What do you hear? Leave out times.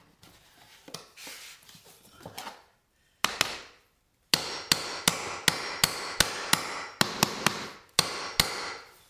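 Hammer blows on laminate flooring and timber while a plank is knocked tight against the wall.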